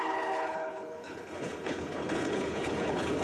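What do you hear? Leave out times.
Locomotive MEC 510's air horn sounds the grade-crossing signal, long, long, short, long, over the fast ringing of the crossing bell.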